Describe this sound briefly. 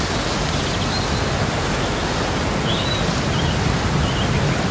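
Steady hiss of rain from an artificial rain system, with a low rumble underneath.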